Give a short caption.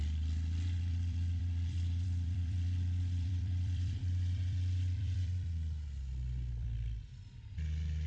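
Big Bud tractor's large diesel engine running steadily under load while pulling a multi-bottom moldboard plow.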